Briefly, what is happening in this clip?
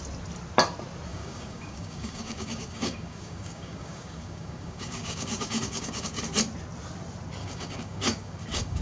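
A small metal hand tool scraping and scratching on a Briggs & Stratton lawnmower engine where the flywheel has been removed.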